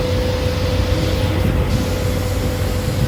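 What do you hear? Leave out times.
Moving passenger train heard from inside an open-window coach: a steady rumble of the wheels on the track, with a steady hum over it.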